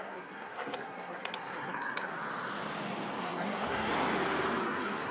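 A car passing on the street: tyre and engine noise that swells to a peak about four seconds in and then eases slightly.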